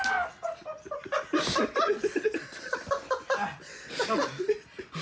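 People laughing in short, breathy bursts.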